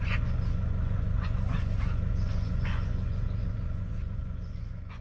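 An engine running at idle: a steady low rumble with fine, even pulsing, and a few faint short high chirps over it. It fades out near the end.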